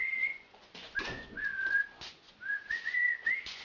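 A person whistling a short tune in three brief phrases of clear, sliding notes, with a few clicks and knocks in between.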